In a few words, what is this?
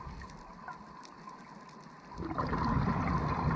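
scuba bubbles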